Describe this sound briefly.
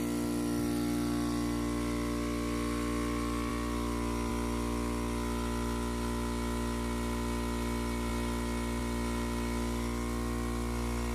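Craftsman air compressor's electric motor and single-cylinder piston pump running steadily, a loud even humming drone.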